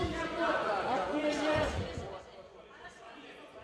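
Raised voices for about two seconds, then a quieter stretch of background noise.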